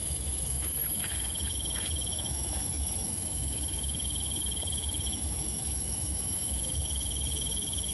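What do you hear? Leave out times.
Night insect chorus: a steady high-pitched trill.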